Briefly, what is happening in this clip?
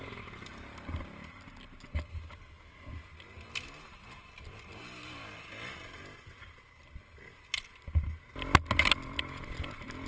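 Enduro dirt bike engine revving up and dropping back as the bike climbs a rough trail.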